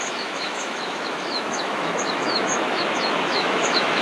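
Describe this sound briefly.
Ocean surf breaking and washing up the beach in two long swells.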